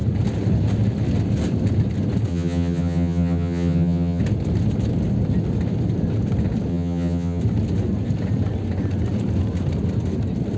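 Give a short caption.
Cabin noise of an Airbus A320-family jet on its landing rollout: a loud, steady rumble of engines and wheels on the runway, with its ground spoilers raised to brake.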